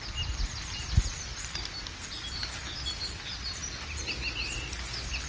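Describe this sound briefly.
Small birds calling with many short, high chirps over a low outdoor rumble.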